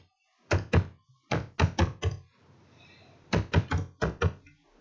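Computer keyboard keys struck one at a time while typing numbers: about fourteen sharp taps, each with a dull thump, in two quick runs with a pause of about a second between them.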